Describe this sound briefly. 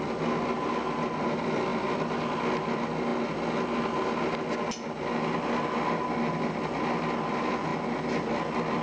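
Jack LaLanne Power Juicer's electric motor running steadily while juicing vegetables, a constant hum with a high whine.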